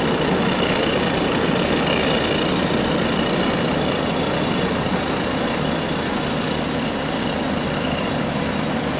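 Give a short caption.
A steady low mechanical drone, like an engine running.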